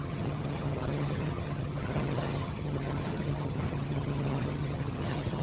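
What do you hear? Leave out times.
Boat engine running steadily under the rush of water and wind buffeting the microphone.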